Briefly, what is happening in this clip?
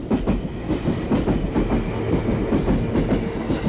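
Level-crossing bell ringing in quick repeated dings as a yellow Seibu Railway electric commuter train approaches.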